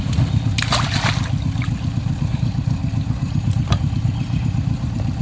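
Boat's outboard motor running steadily at low throttle, with a brief noise about half a second in.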